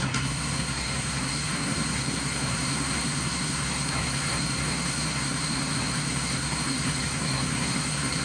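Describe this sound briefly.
Ram 5500's 6.7-litre Cummins turbodiesel running at a raised idle to drive the truck's hydraulics.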